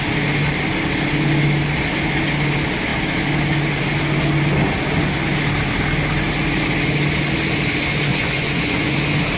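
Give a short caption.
JCB 3DX backhoe loader's diesel engine running under load as the front loader works.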